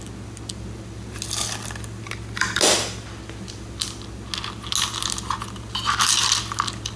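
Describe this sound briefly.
Intermittent crinkling and tearing of thin plastic packaging, with scattered short clicks as small slime ingredients and clear fishbowl beads are handled.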